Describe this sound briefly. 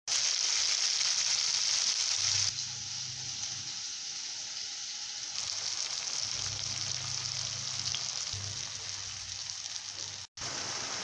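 Ridge gourd pieces and masala sizzling in hot oil in a pan, a steady hiss, with a few light scrapes of a spatula.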